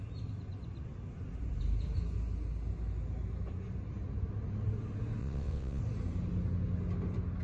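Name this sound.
car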